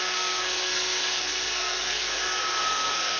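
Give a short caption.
iRobot Roomba robot vacuum running on a tile floor: a steady whirr of its vacuum motor and brushes, with two held hum tones, one low and one higher, on top.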